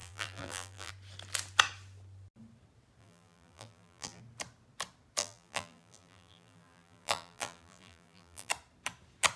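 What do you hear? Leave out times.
Sticky, wet crackling and small air pops of thick green slime being stretched and kneaded by hand, over a low steady hum.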